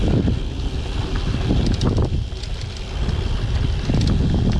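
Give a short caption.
Wind buffeting a GoPro action camera's microphone while a Giant TCX gravel bike rolls along a dirt trail on its 38 mm WTB Riddler tyres, with frequent knocks and rattles from the bike over bumps.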